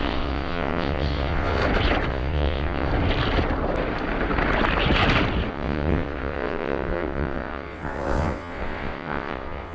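Mountain bike riding along a trail, its tyres and frame rattling under wind buffeting the camera microphone. The noise eases off about halfway through.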